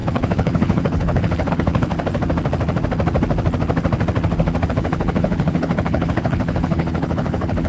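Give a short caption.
Trophy truck's race engine held at high revs at full throttle, a loud, rapid pulsing exhaust note that stays steady in pitch and level throughout.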